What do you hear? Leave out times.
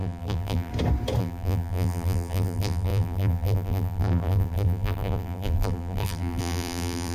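A screwdriver and small screws clicking and tapping irregularly against a Sony TC-WR950 cassette deck while its head shields are being screwed down.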